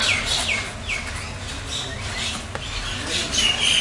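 Small birds chirping in the background: a run of short, falling chirps in the first second, then more again near the end.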